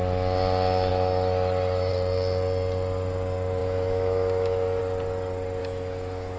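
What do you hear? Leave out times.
Radio-controlled tow plane's engine drones steadily at one pitch as it climbs away towing a scale glider.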